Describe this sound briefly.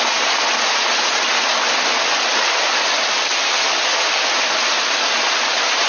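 Steady rain falling on a cabin roof: an even hiss with a fine patter of drops.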